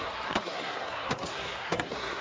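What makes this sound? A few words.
rifle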